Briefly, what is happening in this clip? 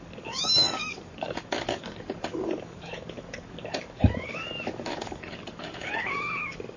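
Very young kittens mewing.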